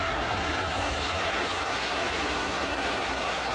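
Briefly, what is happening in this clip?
Boeing C-17A Globemaster's four Pratt & Whitney F117 turbofans on landing: a low rumble at touchdown.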